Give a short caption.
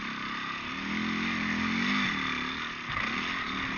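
Honda TRX450R quad's single-cylinder four-stroke engine revving up and down while churning through deep snow.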